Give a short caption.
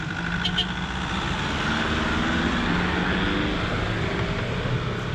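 Four-wheel-drive engines on a dirt track. First there is a steady low engine drone.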